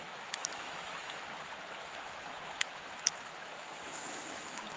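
Steady outdoor rushing hiss, with four short, sharp clicks: two close together about half a second in and two more around three seconds in.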